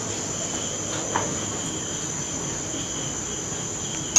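Steady high-pitched chirring of crickets in the background, with one sharp tap near the end.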